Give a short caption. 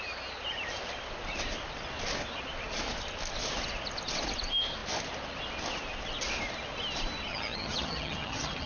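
Outdoor ambience with birds calling and scattered clicks.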